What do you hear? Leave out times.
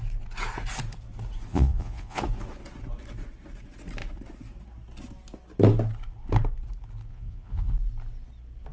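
Cardboard packaging and plastic wrap torn and pulled open by hand, in short scratchy rips, with a few sharp knocks as the card boxes are handled and set down.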